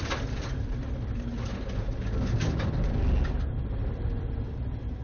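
Race car's engine and drivetrain heard inside the cabin, running low as the car slows, with scattered sharp clicks and rattles over the first three and a half seconds.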